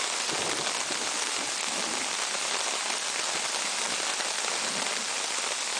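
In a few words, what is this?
rain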